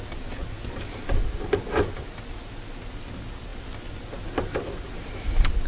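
Low mains hum from the Dual CS 607 turntable's phono output through the amplifier, the fault being chased (a bad hum on the right channel). Over it come scattered small clicks and a few light knocks as the screw in the tonearm's headshell adapter is worked loose.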